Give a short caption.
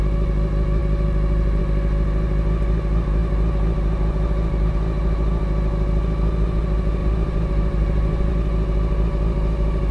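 Honda CBR400RR (NC23) 400cc four-cylinder engine idling steadily with the motorbike at a standstill, at an even pitch with no revving.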